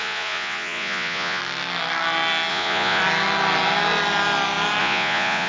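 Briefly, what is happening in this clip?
Several control-line model biplane engines (Bi-Slobs) buzzing together as the planes circle the pilots. Their pitches rise and fall and weave across one another as each plane passes.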